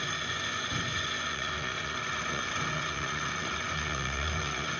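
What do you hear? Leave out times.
Small electric motor spinning a spindle to wind fine heater wire onto a spool: a steady whine made of several high tones over an uneven low hum.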